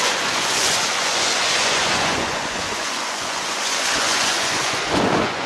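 Rough sea with waves breaking and washing on a pebble shore, with wind buffeting the microphone. A brief louder burst comes about four and a half seconds in.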